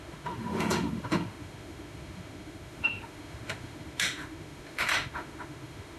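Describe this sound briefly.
Glass filter crucible handled and set down on an analytical balance, giving light clicks and knocks.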